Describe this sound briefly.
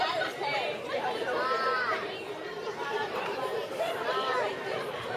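Many children and adults chattering at once in a large hall, a steady crowd murmur with no single voice clear.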